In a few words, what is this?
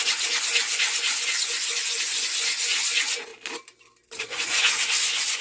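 sandpaper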